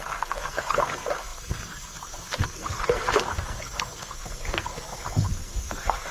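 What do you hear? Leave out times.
River water lapping and gurgling against a kayak's hull as it drifts, in many small irregular splashes over a low rumble.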